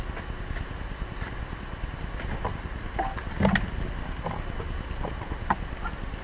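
Great tit pecking and picking through loose seeds on a wooden feeder tray: scattered small dry taps and clicks, with one louder knock just before the middle.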